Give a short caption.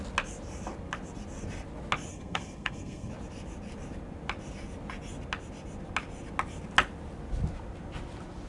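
Chalk writing on a blackboard: scattered sharp taps of the chalk against the board and faint scratching strokes.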